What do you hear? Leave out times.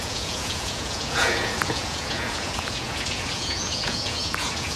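Steady patter of rain.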